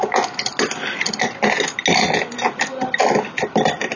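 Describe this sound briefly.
Aspirin tablets crackling: a quick, irregular run of small sharp clicks and taps.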